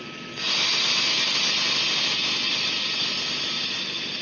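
A loud, steady hiss of compressed air venting from a stationary NSW V-set double-deck electric train as it readies to depart. The hiss starts suddenly under a second in and slowly eases off.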